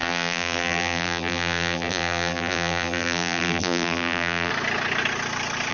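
VW Rabbit pickup's turbo diesel engine idling steadily, a little noisy. There is a short loud thump a little past the middle.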